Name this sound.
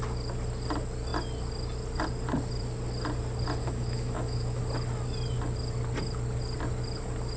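insect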